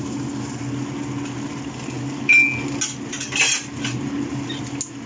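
Metal utensil clinking and scraping against a steel wok while stirring the food, with a sharp ringing clink about two and a half seconds in and a few lighter knocks after. A steady low hum runs underneath.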